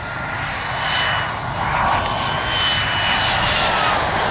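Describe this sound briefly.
Turbine-powered RC model jet making a low fly-by: a steady turbine whine and rush that grows louder as it approaches.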